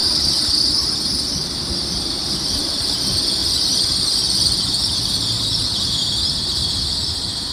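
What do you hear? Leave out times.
LNER Azuma high-speed train running slowly into a station platform.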